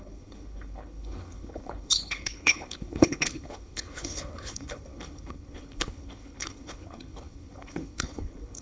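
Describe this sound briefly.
Close-miked eating of chow mein noodles: wet chewing and slurping, with many sharp clicks and short crackly bursts.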